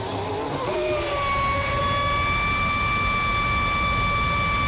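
Pro Boat Impulse 31 electric RC speedboat at full throttle on a 6S battery, heard from on board. Its brushless motor whines at a high pitch that settles and holds steady after about a second, over a constant hiss of water spray from the rooster tail.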